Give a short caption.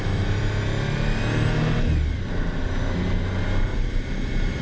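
Audi RS 4 Avant's 2.9-litre twin-turbo V6 running under way.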